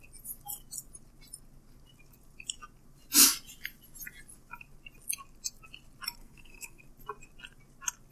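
A man chewing a bite of cheese pizza close to the microphone: a run of small, irregular wet mouth clicks and smacks, with one louder short sound about three seconds in.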